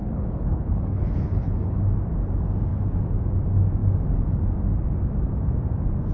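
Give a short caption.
Steady low outdoor background rumble.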